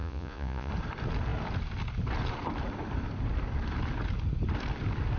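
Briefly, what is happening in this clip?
Wind rumbling on an action camera's microphone as a mountain bike descends a rough, rocky trail at speed. Tyres roll over loose stones and dirt, with frequent knocks and rattles from the bike.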